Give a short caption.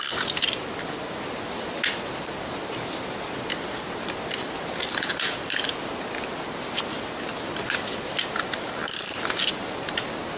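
Sporadic crisp crinkles and ticks of stiff paper being handled: small folded paper triangles picked up, set in place and pressed down onto double-sided tape.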